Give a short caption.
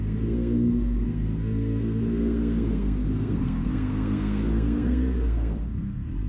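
Kawasaki Z750's inline-four engine through an Akrapovic exhaust with the dB killer removed, idling steadily.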